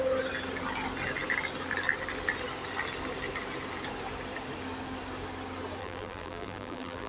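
Class 158 diesel multiple unit standing at the platform, its diesel engines idling with a steady low hum.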